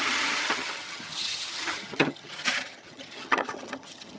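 Leftover chicken feed pouring out of an upturned plastic 5-gallon bucket feeder onto the ground: a rushing hiss that starts at once and tapers off over about two seconds. A few short, sharp sounds follow.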